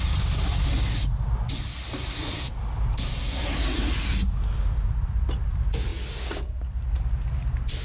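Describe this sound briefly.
Gravity-feed paint spray gun hissing as compressed air atomises paint, cutting off briefly several times as the trigger is let go between passes.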